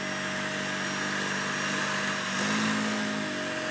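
Dyson Ball Animal+ upright vacuum cleaner running on a rug with a steady high motor whine and a deeper hum underneath. The hum grows louder for about a second near the three-second mark as the cleaner is pushed. The cleaner head is not clipped in properly, so it grips the rug and is very hard to push.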